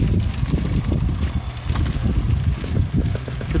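Small motorised steampunk vehicle driving off across dirt, a low, uneven rumble.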